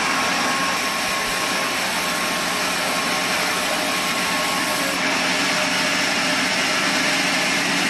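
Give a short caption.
Sawmill band saw running steadily, its blade ripping lengthwise through a long timber plank: an even, continuous hiss with a faint steady whine.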